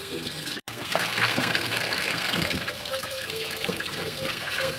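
Water splashing and trickling as vegetables are rubbed clean by hand in a basin of water. The sound drops out for an instant just under a second in.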